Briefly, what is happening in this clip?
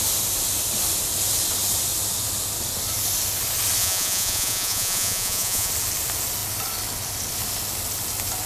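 Strips of beef striploin sizzling steadily as they are quickly seared in a hot frying pan, with a few faint clicks of the utensil against the pan as the meat is turned.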